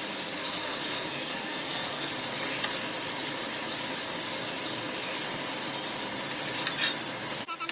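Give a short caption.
Noodles, prawns and fishballs sizzling in sambal in a frying pan as a spatula stirs and tosses them: a steady frying hiss with soft stirring.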